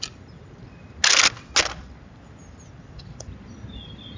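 3D-printed PLA leaf-spring catapults firing: two sharp plastic snaps about half a second apart, a little over a second in.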